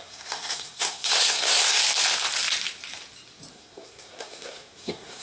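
Crisp, flaky puff pastry crust crackling and crunching as it is bitten into: a crackly burst lasting about two seconds, then a few fainter crunches as it is chewed.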